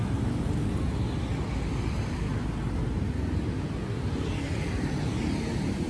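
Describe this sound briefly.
Steady low rumble of road noise from a vehicle moving through city traffic.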